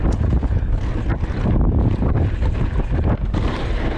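Wind buffeting the camera microphone on a Polygon Xquareone DH9 downhill mountain bike as it runs fast down a dirt trail: a loud, steady low rumble with scattered knocks and rattles from the bike over bumps.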